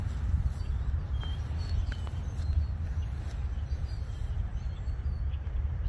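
Outdoor ambience: a steady low rumble on the microphone with a few faint, short bird chirps scattered through it.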